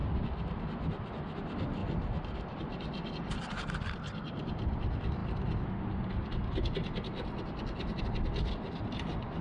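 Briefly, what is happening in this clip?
A screwdriver scraping old weather-stripping adhesive and foam out of a car door's metal channel.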